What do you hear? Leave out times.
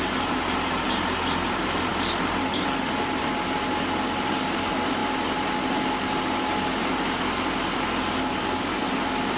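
Tracked pile driver's engine idling steadily between drives, an even hum with no hammer blows, while the post is being set plumb.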